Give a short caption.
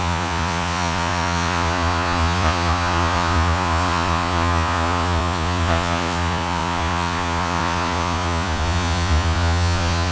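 Steady road traffic on a wet road: cars, vans and motorcycles driving by, a continuous rumble and tyre noise that swells a little as heavier vehicles pass.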